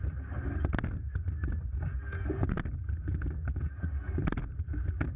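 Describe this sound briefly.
Rowing eight underway at race pace: water rushing along the hull and wind buffeting the microphone.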